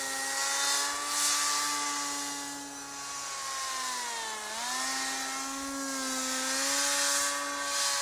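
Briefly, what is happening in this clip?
Electric motor and propeller of a radio-controlled paramotor buzzing in flight. Its pitch repeatedly dips and rises again, with the loudness swelling and fading along with it.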